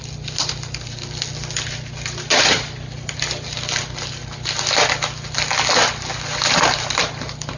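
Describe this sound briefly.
A UPS shipping envelope crinkling and rustling in irregular bursts as it is handled and opened.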